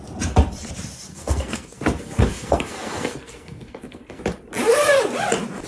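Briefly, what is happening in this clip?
Irregular rustling and clattering with several sharp knocks.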